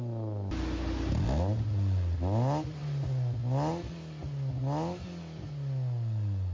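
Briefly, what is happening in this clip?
Mitsubishi Lancer Cedia's four-cylinder engine being blipped on the throttle through its new high-flow catalytic converter, REB spiral resonator and HKS muffler.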